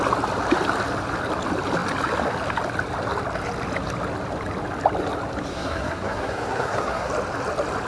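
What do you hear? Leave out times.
Seawater lapping and sloshing against a concrete seawall and the blocks at its foot: a steady wash that swells and eases.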